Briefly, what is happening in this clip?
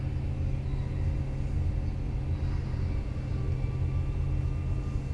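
Steady low rumble with a faint, even hum, unchanging throughout.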